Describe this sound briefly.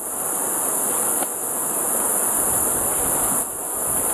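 Rushing river water and wind on the microphone, with water splashing as a cast net is hauled out.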